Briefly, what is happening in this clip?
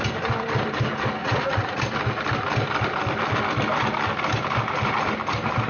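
Single-cylinder stationary diesel engine idling with a regular chugging beat.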